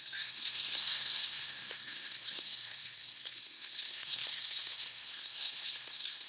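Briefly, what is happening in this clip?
Flour-coated halva fish (pomfret) sizzling as it shallow-fries in hot oil in a pan.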